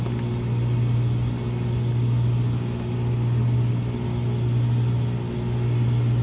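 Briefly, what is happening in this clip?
Armstrong Air heat pump package unit running in defrost mode, with its outdoor fan off: a steady low electrical-mechanical hum that swells and eases slowly.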